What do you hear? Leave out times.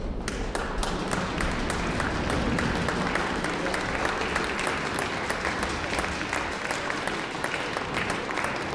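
Audience applauding in a large concert hall.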